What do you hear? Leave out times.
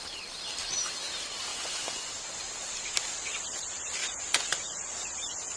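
Forest ambience.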